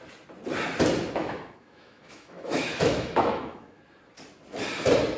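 A person doing a bodyweight leg exercise, with a short movement-and-effort sound repeating about every two seconds as each rep is done.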